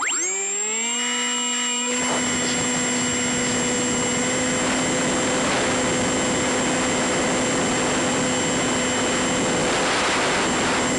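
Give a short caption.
Electric motor and pusher propeller of a Multiplex EasyStar RC plane, heard up close from a camera mounted on its belly.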